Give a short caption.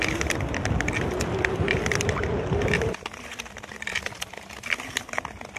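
Ice skate blades scraping and crackling on natural ice as the skater strides, with short sharp scrapes and cracks.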